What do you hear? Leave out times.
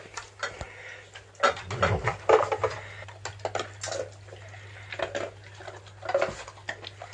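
A pet eating and lapping from a stainless steel bowl: irregular small clicks, taps and wet lapping sounds against the metal.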